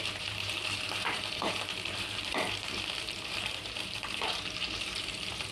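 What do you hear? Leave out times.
Green chillies and sliced onions sizzling in hot oil in a kadai while a steel ladle stirs them, with irregular clicks and scrapes of the ladle against the pan.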